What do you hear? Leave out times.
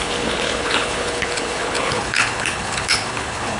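Kittens eating from a plastic food bowl: faint scattered clicks and crunches.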